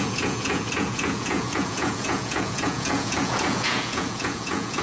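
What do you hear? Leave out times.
Radial wire spot welding machine for electric fan guards running at high speed: a fast, even clatter of repeated welding strokes with a hiss.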